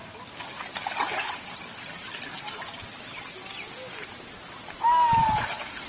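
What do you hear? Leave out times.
Water trickling and splashing off a wet cast net as it is hauled up out of a pond.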